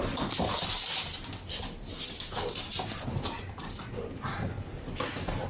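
Two Boston terriers play-fighting on a dog bed: scuffling and rustling with small dog noises, loudest about half a second in, then carrying on more quietly.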